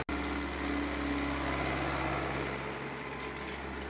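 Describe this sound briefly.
MTZ-82 tractor's four-cylinder diesel engine running steadily while pulling a disc harrow through stubble.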